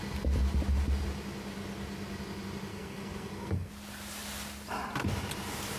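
Electric sunroof motor of a 2020 Mercedes-Benz G500 running with a steady hum as the roof moves, stopping with a click just under three and a half seconds in. A few dull low thumps come about half a second in, and another click with a short rustle near the end.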